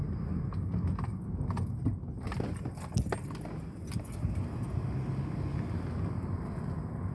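Steady low rumble of a car driving slowly, heard from inside the cabin, with a scatter of light clicks and rattles in the middle, the sharpest a little over two and a half seconds in.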